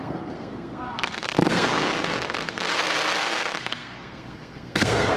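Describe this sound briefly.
Aerial fireworks shells bursting.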